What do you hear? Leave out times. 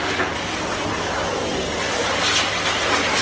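Professional high-velocity pet dryer (turbine blower) running steadily, blowing air through its hose onto a dog's wet coat. The rush of air swells and changes in tone again and again as the nozzle is moved over and into the fur, over a steady motor hum.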